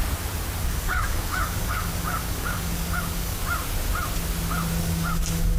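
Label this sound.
animal call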